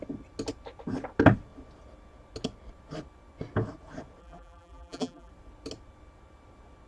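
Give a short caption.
Irregular, faint clicks of typing on a computer keyboard, with mouse-style clicks in between.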